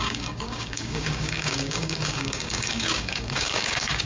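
Packaging crinkling and rustling as it is handled, in irregular crackles, with a louder rustle near the end.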